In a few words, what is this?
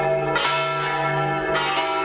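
church bell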